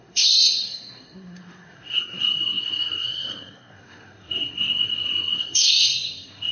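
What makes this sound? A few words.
lovebird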